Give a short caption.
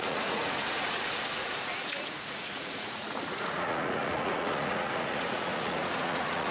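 Sea surf breaking and washing up the beach.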